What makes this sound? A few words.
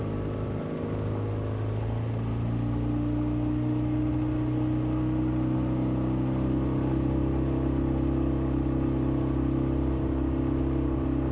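boat motor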